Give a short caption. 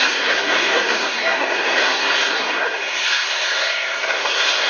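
Freight cars of a mixed freight train rolling past close by, a steady rumble and clatter of steel wheels on the rails.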